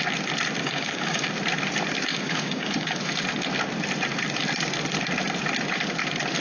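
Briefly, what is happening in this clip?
Underwater crackling picked up by a GoPro in its waterproof housing: a dense, irregular patter of small sharp clicks.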